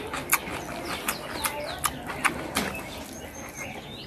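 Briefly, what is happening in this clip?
Mouth and hand sounds of eating rice salad by hand: many short wet clicks and smacks from chewing and lips. Bird calls, clucks and chirps sound in the background.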